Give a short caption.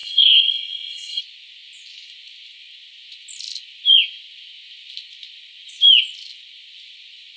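Common chaffinch of the Black Sea subspecies calling.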